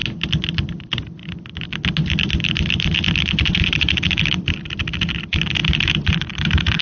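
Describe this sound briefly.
Typing on a Think6.5 V2 aluminum-case mechanical keyboard with lubed, filmed Mauve linear switches and PBT keycaps. Separate key presses come first.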